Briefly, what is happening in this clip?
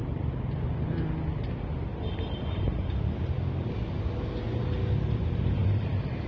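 Steady city street noise: a continuous low traffic rumble, with no single event standing out.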